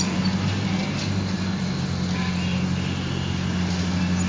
Cl., El Rosal, Cundinamarca, Colombia - Park Barrio Bolonia
In this environment you can hear a park located in a middle-class neighborhood of the western savannah of Bogotá, in the municipality of El Rosal, we hear in this location people coughing, cars speeding, whistles, swings, screams, people talking, a person jogging, dogs barking, car alarms, snapping hands, laughter, children.
Región Andina, Colombia, 3 May